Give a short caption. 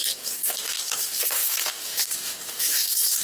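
Bubble wrap being pulled apart and torn off a boxed parcel by hand: dense, irregular crinkling and tearing.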